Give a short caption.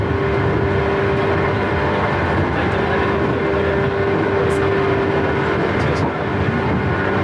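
A JR 117 series electric train running at a steady speed, heard from inside the passenger car. The rumble of wheels on rail carries a steady hum from the traction motors and gears, with a couple of faint clicks.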